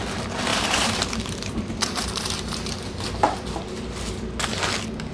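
Crinkling of McDonald's paper sandwich wrappers as they are handled and pressed, in several bursts, with one sharp click a little before three and a half seconds in as a plastic dipping-sauce cup is set down.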